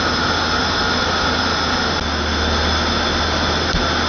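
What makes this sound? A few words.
room tone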